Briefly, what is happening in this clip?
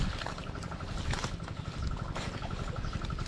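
An engine running steadily with a low rumble. A faint, even, pulsing high-pitched buzz runs under it, and there are scattered short clicks.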